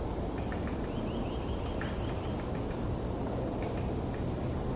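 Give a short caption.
Steady low outdoor background rumble with faint bird calls.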